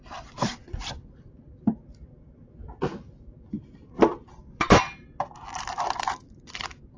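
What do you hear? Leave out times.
A sealed hockey card box being unwrapped and opened by hand: scattered sharp clicks and taps of the cardboard box.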